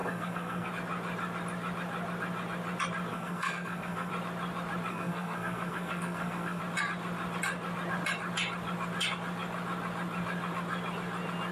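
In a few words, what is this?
machine hum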